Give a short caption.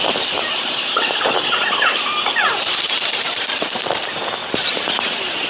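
Stadium crowd noise, a steady hubbub.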